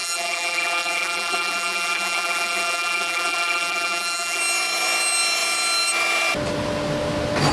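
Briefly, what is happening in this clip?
Jointer running while a spotted gum hardwood board is fed across its cutterhead.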